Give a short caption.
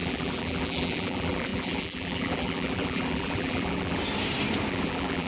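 Continuous match-making machine running: a steady loud mechanical rumble and clatter from its chain of splint-carrying frames, with a steady hum underneath.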